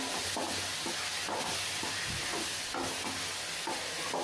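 Metal ladle scraping and knocking against an aluminium kadai, about twice a second, as onions and tomatoes fry in oil with a steady sizzle underneath.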